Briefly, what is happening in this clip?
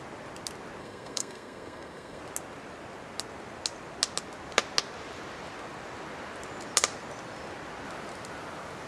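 Small fire of split softwood kindling crackling, with sharp, irregular clicks and knocks as sticks are laid onto it, over a steady windy hiss.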